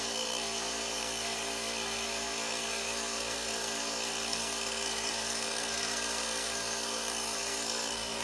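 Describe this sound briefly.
Harbor Freight Central Pneumatic 21-gallon 2.5 HP oil-free compressor running, loud and steady with a strong hum.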